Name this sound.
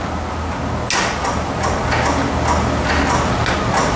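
switch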